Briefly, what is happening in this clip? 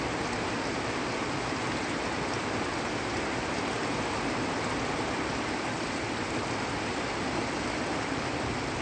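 Heavy rain falling on hillside vegetation together with muddy runoff water rushing down a slope, making a steady, unbroken rushing noise.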